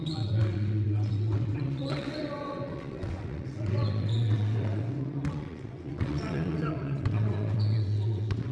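A basketball bouncing on a sports-hall floor in a full-court pickup game, with sneakers squeaking, players calling out and a lot of hall echo. A low hum comes and goes every few seconds underneath.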